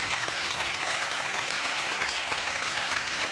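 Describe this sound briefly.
Studio audience applauding, a steady patter of many hands clapping.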